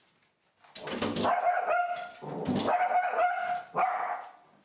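King Charles spaniel barking and yelping at a cat through a glass door. A run of loud, drawn-out barks and yelps starts about a second in and breaks off near the end.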